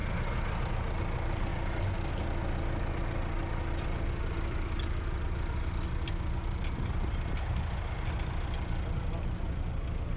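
Massey Ferguson 4235's 4.2-litre four-cylinder diesel idling steadily, with a few light clicks as the plough is worked on with a spanner.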